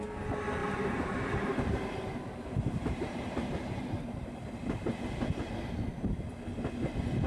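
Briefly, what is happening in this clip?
ÖBB Railjet train hauled by a Siemens Taurus electric locomotive (1216 019) running past at close range.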